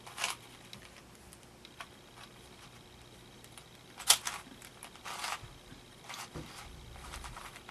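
Scattered plastic clicks and clacks of a ShengShou 4x4 Morphix puzzle cube being turned and handled, the loudest a single sharp click about four seconds in.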